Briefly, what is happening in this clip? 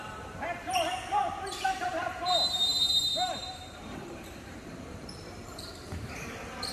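A basketball game on a hardwood court: the ball bounces and players move while voices shout and call indistinctly, all echoing in a large hall.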